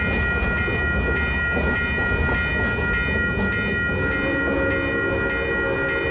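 Railroad grade-crossing warning bell ringing steadily as the last passenger car of a train rolls over the crossing, its wheels clicking over the rail joints for the first few seconds before the clatter stops.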